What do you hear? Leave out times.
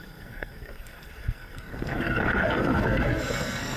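Scuba diver breathing through a regulator underwater.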